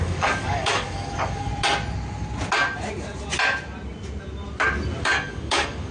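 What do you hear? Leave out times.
Hand hammer striking the steel parts of a hydraulic breaker during a rebuild: about fifteen sharp metallic blows at an uneven pace, some leaving a short ring.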